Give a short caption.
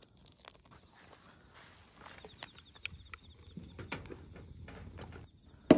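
Crickets chirping steadily in the background, with scattered clicks and knocks of camp cookware and gear being handled.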